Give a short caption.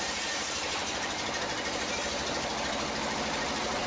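Sawmill band saw ripping lengthwise through a dry, years-old log: a steady, loud rasp of blade in wood over the machine's running hum.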